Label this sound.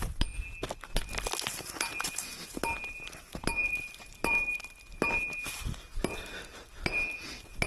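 hammer on stone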